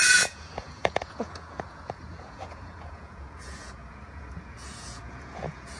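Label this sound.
spray can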